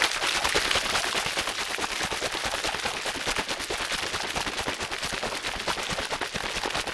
Soundscapes > Indoors
Mixing instant drink powder in a shaker - long version -
Recorded the sound of mixing instant drink powder in a shaker. Recorded with a Zoom H1n and Movo X1-Mini.
water, instant, drink, shaker, mixing, MovoX1mini, powder, H1n, shaking